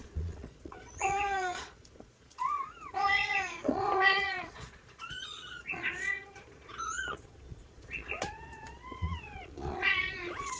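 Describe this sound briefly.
Four-week-old ragdoll kittens meowing: a string of short, high, rising-and-falling calls, several overlapping.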